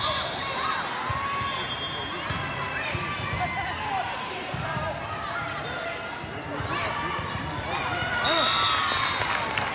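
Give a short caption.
Indoor volleyball play in a large, echoing hall: athletic shoes squeaking on the court floor, the ball being struck, and players and spectators calling out.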